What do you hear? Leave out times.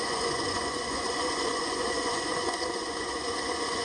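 Dragflow submersible agitator dredge pump running underwater, heard as a steady mechanical hum made of many constant tones over a rushing noise, while its agitator stirs up seabed sediment into slurry.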